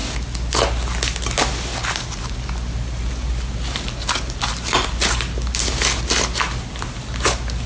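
Thick clay-mixed slime being kneaded, folded and squeezed by hand, giving scattered sharp pops and crackles, the loudest a snap right at the start.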